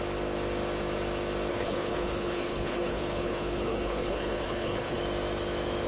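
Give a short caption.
Steady hum of running aquarium equipment, chiefly the filter pump moving water.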